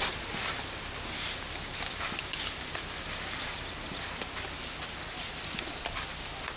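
Asian elephants shuffling at close range: a faint steady rustle with a few sharp clicks, the loudest near the end.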